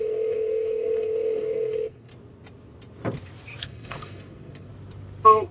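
A telephone ringback tone heard through a car's hands-free system: one steady two-second ring while an outgoing call waits to be answered. After it, a faint low cabin hum with a few clicks, and a short loud sound just before the end.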